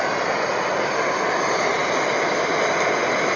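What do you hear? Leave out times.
Bernzomatic propane hand torch burning with a loud, steady hiss as its flame heats a ball.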